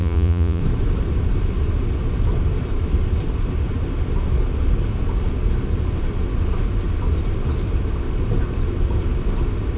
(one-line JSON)
{"title": "Argyll and Bute, UK - Lochan soundscape ...", "date": "2009-04-29 05:30:00", "description": "Dervaig ... lochan soundscape ... bird calls ... mallard ... greylag ... grey heron ... curlew ... redshank ... oystercatcher ... common sandpiper ... also curlew and redshank in cop ... wet and windy ... parabolic to Sony minidisk ...", "latitude": "56.58", "longitude": "-6.19", "altitude": "3", "timezone": "Europe/London"}